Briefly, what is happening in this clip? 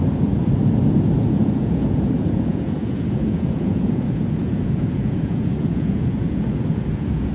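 Thunder.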